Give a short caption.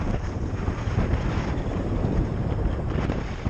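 Motorcycle on the move: wind rushing over the microphone mixed with engine and road noise.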